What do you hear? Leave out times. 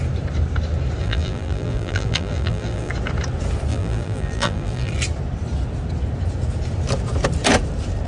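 Scattered light metallic clicks and clinks of hand tools working at the brake master cylinder's mounting nuts, over a low steady hum.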